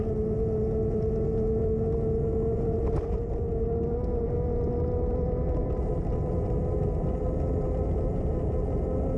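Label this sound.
vehicle motor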